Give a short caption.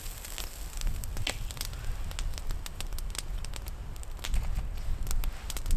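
Wood campfire crackling with frequent sharp pops while a steak grills on a wire grate over the coals.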